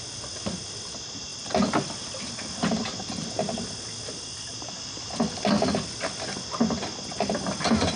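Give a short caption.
Steady insect chorus, a high continuous trilling.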